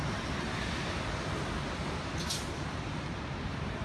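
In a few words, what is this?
traffic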